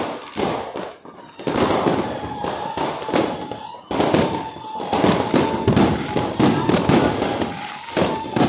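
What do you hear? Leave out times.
Fireworks going off along the street.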